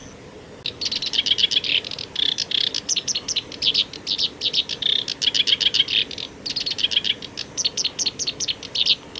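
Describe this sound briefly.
Black-browed reed warbler singing: rapid runs of repeated high notes.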